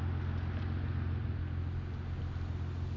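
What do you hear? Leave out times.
Nissan GT-R R35's twin-turbo V6 running at a steady cruise, heard from a microphone outside the car, with a hiss of tyres on the wet road.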